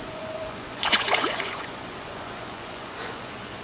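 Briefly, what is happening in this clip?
Steady high-pitched chorus of crickets.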